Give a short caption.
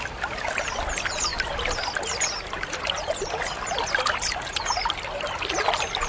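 A colony of many white-eyes (pleci) chattering together: a dense, unbroken mass of short, high chirps and trills from many birds at once.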